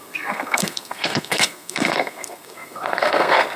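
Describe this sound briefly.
Plastic lanyard lacing being handled and pulled through the fingers close to the microphone: rustling and scraping.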